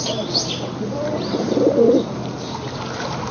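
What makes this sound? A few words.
pigeon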